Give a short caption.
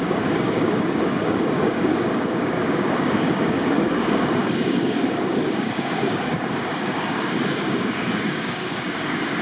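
Heavy snow-clearing machinery running steadily: a loud, continuous rumbling noise with no clear pitch.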